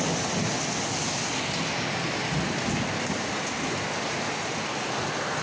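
Heavy tropical downpour: steady, hard rain with water pouring off a roof edge.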